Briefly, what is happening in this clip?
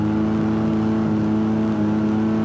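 Two-stroke engine of a self-launching motor glider running at climb power, its pylon-mounted propeller turning behind the cockpit.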